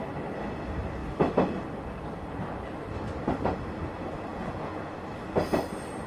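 Freight train hauled by a Green Cargo Rc4 electric locomotive rolling past: a steady rumble with paired wheel clacks over the rail joints about every two seconds.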